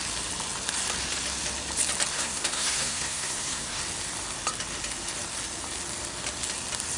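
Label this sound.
frying pan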